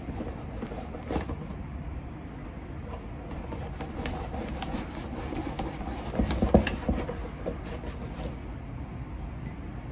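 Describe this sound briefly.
Cream being rubbed into the leather lining inside a dress shoe: soft, irregular rubbing and scuffing on leather, with scattered light knocks and clicks as the shoe is handled.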